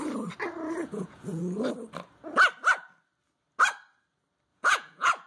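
Small dogs, a Yorkshire terrier puppy and an older dog, growling in play for about three seconds, then five short, sharp barks in quick pairs.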